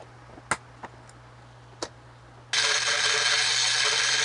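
A few sharp clicks of side cutters biting at the aluminium airsoft gearbox shell, then, about two and a half seconds in, a pen-style rotary tool starts up and runs steadily, grinding away a mounting post inside the gearbox shell.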